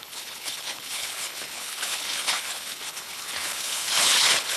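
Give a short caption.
Crinkling and rustling.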